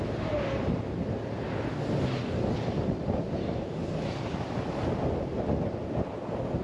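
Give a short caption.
Wind rushing over the camera microphone of a motorcycle at road speed. Underneath it runs the steady low note of the BMW R 1150 RS's boxer-twin engine.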